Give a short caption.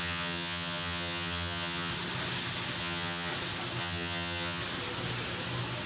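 Vegetables sizzling and steaming on a hot hibachi teppanyaki griddle: a steady frying hiss.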